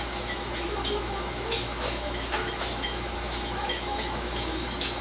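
Eating sounds: a utensil clicking and scraping irregularly on a plate as pancit canton noodles are shovelled from the plate into the mouth, with a short mouth sound near the start.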